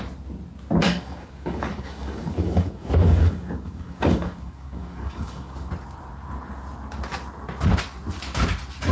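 Laundry being stuffed by hand into a tumble dryer's drum: irregular knocks and bumps against the drum and door, with the strongest thump about two and a half seconds in and another about seven and a half seconds in.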